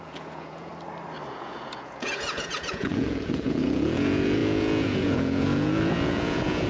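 Yamaha Ténéré 700's parallel-twin engine ticking over, then revving up as the bike pulls away and accelerates, its pitch climbing and dropping back at each gear change.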